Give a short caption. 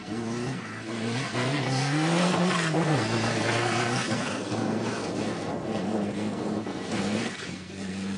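Off-road racing buggy's engine revving hard as it accelerates over dirt.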